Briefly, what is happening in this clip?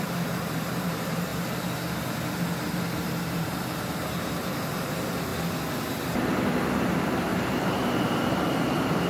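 Diesel machinery running steadily in a tugboat's engine room: a dense, even drone with a steady low hum.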